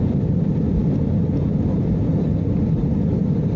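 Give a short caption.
Steady low rumble of an Airbus A320-family airliner's jet engines and airframe, heard inside the cabin while the plane rolls slowly on the ground; the level stays even with no rise in pitch.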